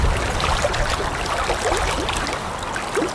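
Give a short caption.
Hand saw cutting a round off a dead log, faint and noise-like, with no clear stroke rhythm.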